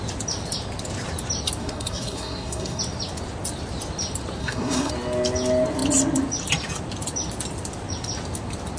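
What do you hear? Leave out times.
Small birds chirping repeatedly over a quiet outdoor background, with a few sharp clinks of metal spoons against a steel serving pan as people eat, one of them much louder than the rest.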